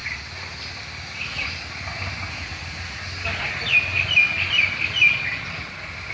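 Songbird chirping: a few faint chirps early, then a quick run of short, high chirps about three and a half seconds in, over a steady low rumble.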